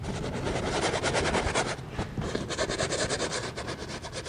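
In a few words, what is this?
paintbrush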